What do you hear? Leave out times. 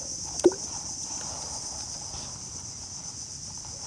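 Steady, high-pitched buzzing chorus of insects.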